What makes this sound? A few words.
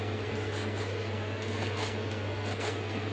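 vegetable peeler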